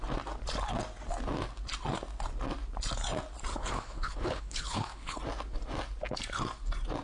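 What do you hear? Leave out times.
Close-miked biting and chewing of a cake coated in green matcha powder.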